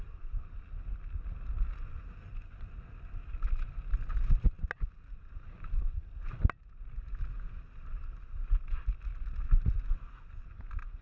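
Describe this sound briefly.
Wind buffeting the microphone of a mountain bike riding fast down a dirt trail, over the rumble of tyres on dirt and the bike rattling over bumps, with a few sharp knocks.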